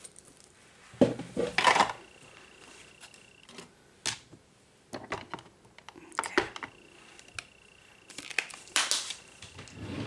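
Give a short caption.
Small hard objects, such as nail polish bottles and nail-art tools, handled on a tabletop: irregular clinks, taps and knocks, some sharp and loud, with short pauses between them.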